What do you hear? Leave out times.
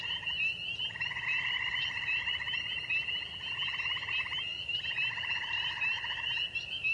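Spring frog chorus of spring peepers and western chorus frogs.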